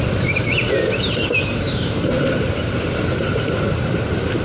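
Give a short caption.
Wooden beehive box being handled and set onto its stand: a series of light knocks and clunks.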